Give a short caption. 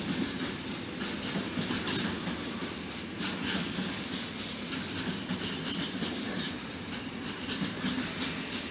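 Long intermodal freight train of container wagons and trailer-carrying pocket wagons rolling steadily past, its wheels clicking and clattering over the rail joints.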